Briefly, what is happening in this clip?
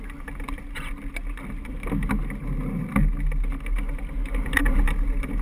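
Niagara 26 sailboat beating upwind: water rushing along the hull and a low buffeting rumble of wind on the microphone, with irregular knocks and rattles from the boat's gear.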